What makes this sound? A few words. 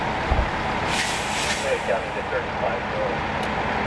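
fire truck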